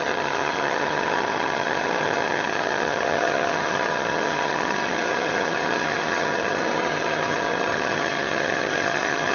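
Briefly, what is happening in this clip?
Vertical milling machine running.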